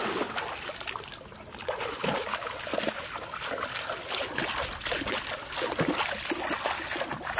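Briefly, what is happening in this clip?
Shallow river water splashing and sloshing around a person's legs as he wades.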